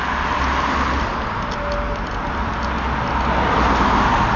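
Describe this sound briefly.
Cars passing on the road.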